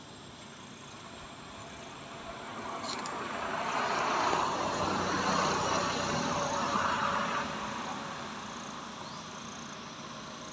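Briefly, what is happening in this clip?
Forest ambience of insects chirping and buzzing steadily.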